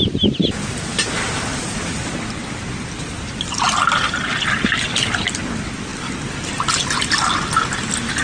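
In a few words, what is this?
water pouring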